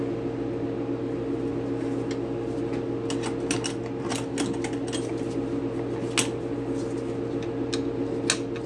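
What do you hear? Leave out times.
Sharp metal clicks and clinks as a twist drill bit is fitted into a metal lathe's tailstock chuck, tightened and set up against the work, over a steady machine hum.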